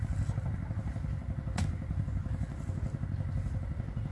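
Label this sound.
hoe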